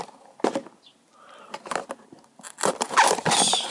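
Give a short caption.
A small cardboard figure box being handled and turned over in the hands: irregular scrapes, rustles and knocks with short gaps between them.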